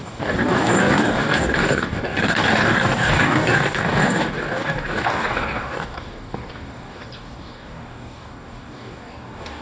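Wheels of a rolling suitcase rattling over pavement for about five seconds, with a thin high squeal, then stopping.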